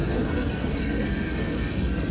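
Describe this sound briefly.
Mixed freight cars of a manifest train rolling steadily past.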